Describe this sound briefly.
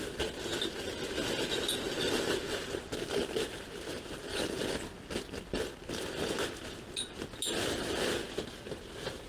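Plastic packaging rustling and crinkling while small hard parts clink and knock on a workbench during unpacking, in scattered irregular clicks with a few sharper knocks.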